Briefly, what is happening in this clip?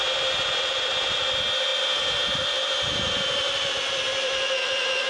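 Ryobi 18-volt cordless hammer drill in drill mode on its lowest speed, its motor whining steadily under load as it drives a long auger bit into a log.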